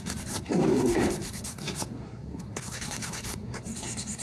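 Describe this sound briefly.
Nail file rubbing back and forth across a fingernail in faint, quick scratching strokes, filing the natural nail down.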